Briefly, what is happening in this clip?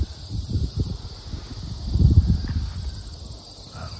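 Insects, crickets by the sound, trilling steadily in summer grass, with irregular low rumbles of wind and handling on the microphone.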